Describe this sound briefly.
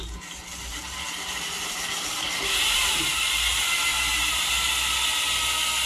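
Mongoose Bolt R29 mountain bike's rear cassette freehub ratcheting as the lifted rear wheel is spun hard. A few separate clicks come first.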